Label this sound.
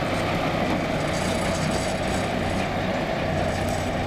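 truck engine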